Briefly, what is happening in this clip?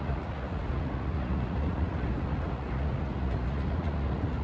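New York City Subway L train running along the elevated tracks, its rumble growing louder as it approaches.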